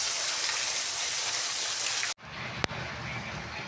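Heavy rain pouring onto wet concrete and standing water, a steady hiss. A little over two seconds in it cuts out for an instant and comes back duller and lower, and about half a second later there is a single sharp click.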